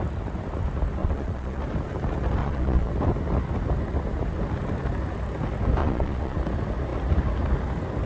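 Wind buffeting the microphone while riding along a road: a heavy, gusting low rumble, with vehicle and traffic noise underneath.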